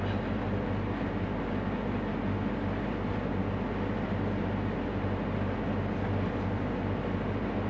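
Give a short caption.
Steady, even noise with a low hum.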